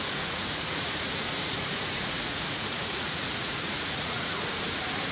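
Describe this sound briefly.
Indoor fountain's curtain of falling water streams, making a steady, even hiss.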